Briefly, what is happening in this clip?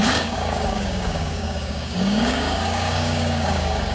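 Mercedes-Benz GLS500 twin-turbo V8 exhaust, through an aftermarket cat-back valved system with a sport resonator and the exhaust valves open.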